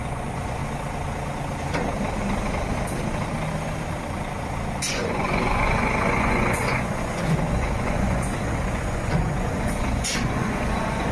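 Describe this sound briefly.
IVECO Stralis 320 truck's diesel engine idling steadily.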